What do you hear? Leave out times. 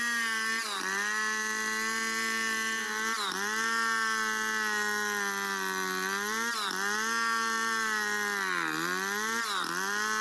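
Stihl 070 two-stroke chainsaw running at full throttle, ripping lengthwise through a squared log.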